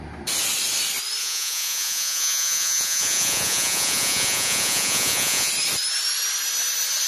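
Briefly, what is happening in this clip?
Angle grinder cutting through a metal exhaust pipe.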